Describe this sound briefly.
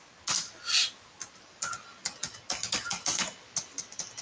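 Computer keyboard typing: irregular bursts of keystrokes with short pauses between them.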